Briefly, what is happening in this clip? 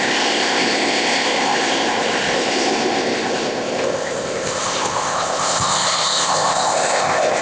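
Water running steadily down a wooden flume and splashing into a stone-walled pool.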